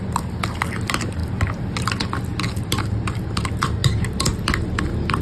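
Thick mayonnaise-and-oil marinade paste being stirred, with wet squishing and quick, irregular clicks of the utensil against its container.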